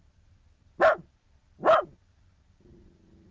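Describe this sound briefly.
Kaninchen (rabbit-size) long-haired dachshund barking loudly.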